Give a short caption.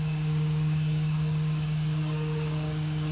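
Random-orbital sander with dust extraction running steadily while sanding body filler on a car's wheel arch.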